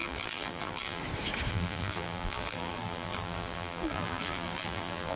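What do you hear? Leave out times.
Scattered light metallic clicks and clinks of an open-end wrench and fitting as the union nut of a common-rail diesel injector's high-pressure fuel pipe is loosened.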